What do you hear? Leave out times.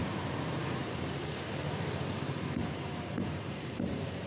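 A coconut still in its husk being beaten with a hand-held stone.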